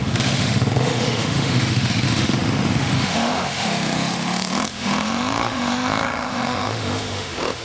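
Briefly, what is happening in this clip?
Off-road enduro motorcycle engines revving hard on steep hill climbs, the pitch rising and falling with the throttle.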